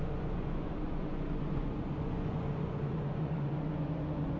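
Semi-truck diesel engine running a parked exhaust-filter (DPF) regeneration: the engine speeds itself up to a raised idle and holds there with a loud, steady hum to burn the soot out of the filter.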